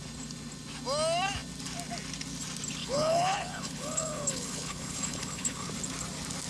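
Sled dogs in a running team giving a few short yelps that rise and fall in pitch: one at the start, one about a second in, and two close together around three seconds in. Faint scattered clicks and crunches follow.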